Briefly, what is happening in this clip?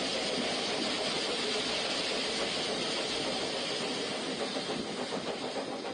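SECR P class 0-6-0 tank steam locomotive running, heard from the footplate.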